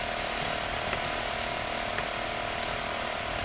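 Steady low background hum and hiss with a constant tone, and one faint click about a second in.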